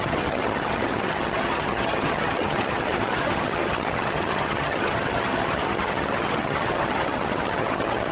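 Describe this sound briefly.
Steady rush of flowing river water.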